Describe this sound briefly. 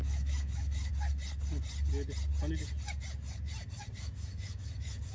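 Wire saw cutting through the base of a cow's horn in rapid, even back-and-forth strokes.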